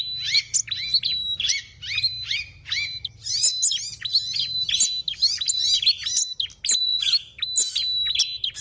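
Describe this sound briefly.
Small-bird lure recording: a dense, unbroken chorus of small songbirds chirping and twittering over one another, with one high note repeated again and again, over a faint low hum.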